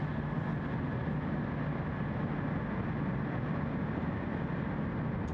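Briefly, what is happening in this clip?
Steady cabin noise inside a 700 series Shinkansen car while the train runs: an even rumble and rush with a faint steady whine above it, and a few faint clicks.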